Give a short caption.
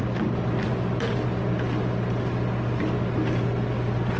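Metal spatulas scraping and tapping on the steel cold plate of a rolled-ice-cream machine as the ice cream is spread and chopped flat, with irregular sharp clicks. Under them runs a steady low hum from the machine's refrigeration.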